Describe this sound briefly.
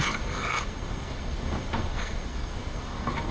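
Light, irregular clicks and scrapes of a thin metal tool against the steel housing of a hot tapping machine as rope packing is pushed into the packing bore.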